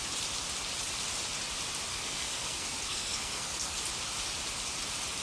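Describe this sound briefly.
Steady rainfall with scattered drop ticks, used as the cover sound for a subliminal track with affirmations layered beneath it.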